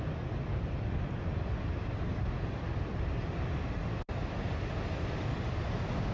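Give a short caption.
Ocean surf breaking on a beach with wind buffeting the microphone, a steady noise heaviest in the lows.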